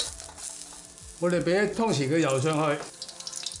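Stir-fried vegetables sizzling in a hot wok as a spatula scoops them out. A man's voice speaks briefly in the middle, louder than the sizzle, and speech starts again near the end.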